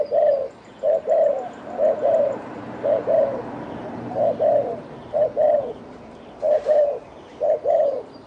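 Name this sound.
spotted dove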